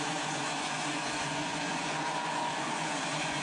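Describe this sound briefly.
A pack of Raket-class racing karts running at race speed, their small two-stroke engines droning together in several overlapping notes that rise and fall slightly as the karts accelerate and lift through the corners.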